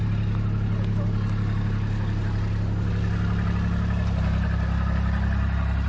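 Engine running steadily close by, a loud low hum that shifts to a slightly different note about four and a half seconds in.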